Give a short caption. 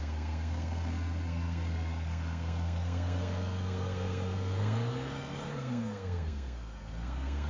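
Off-road 4x4's engine pulling steadily under load.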